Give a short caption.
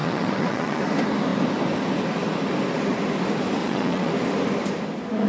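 Metre-gauge electric MOB Golden Pass Panoramic train running, heard from inside the passenger car as a steady noise of wheels and running gear.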